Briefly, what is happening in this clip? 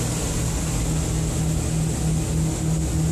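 Cabin noise of a propeller airplane in flight.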